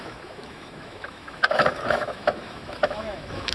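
Steady wind and water noise aboard a Farr 30 racing keelboat under sail. A cluster of sharp clicks and knocks comes about one and a half seconds in, with brief crew voices.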